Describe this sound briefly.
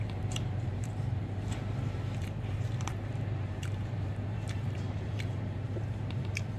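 Eating sounds: a plastic fork clicking and scraping in a plastic takeaway container of fried noodles.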